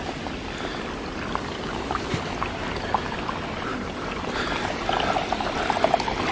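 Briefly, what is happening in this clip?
Water trickling and running steadily.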